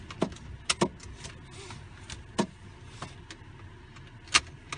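Car engine idling, heard from inside the cabin as a steady low rumble, with a few sharp clicks and knocks, the loudest about a second in and near the end.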